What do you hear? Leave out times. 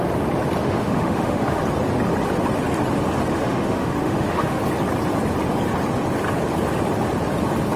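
Shallow, fast river current rushing over stones and gravel: a loud, steady rush of water.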